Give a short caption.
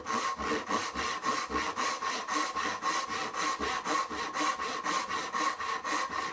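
Dovetail saw cutting the sides of dovetail tails by hand, in runs of quick, even back-and-forth strokes through the wood.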